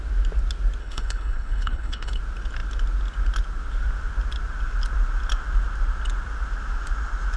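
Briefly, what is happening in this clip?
Irregular light clicks and ticks, the kind that come from handling climbing gear, over a low rumble and a steady high-pitched drone.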